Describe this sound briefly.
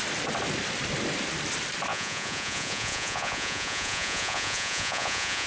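Steady rain coming down hard during a thunderstorm.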